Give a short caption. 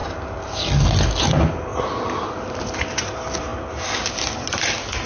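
Packing foam, plastic sheeting and tape being handled and pulled off a large printer: scattered taps, clicks and crinkling rustles.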